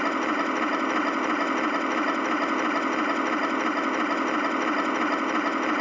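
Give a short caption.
A 1/16 Tamiya RC tank's onboard sound unit playing a simulated tank engine idling through its small speaker.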